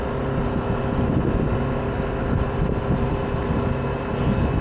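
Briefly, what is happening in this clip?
A steady mechanical hum holding several tones, over an irregular low rumble.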